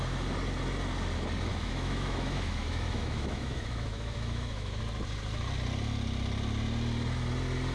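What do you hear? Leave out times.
Adventure motorcycle engine running while riding a dirt track, the engine note rising and falling with the throttle.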